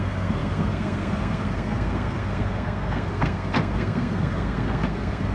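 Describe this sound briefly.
Fendt 930 Vario tractor's six-cylinder diesel engine running steadily under load as it pulls a dump trailer through snow, growing louder as it comes close.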